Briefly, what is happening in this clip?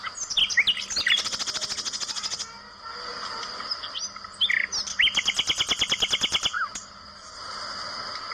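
A flock of caged budgerigars chirping and warbling, with repeated runs of fast chattering trills. A steady high thin tone runs underneath.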